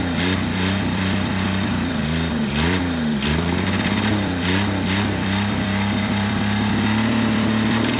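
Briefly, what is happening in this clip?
A twin-turbo diesel engine is started.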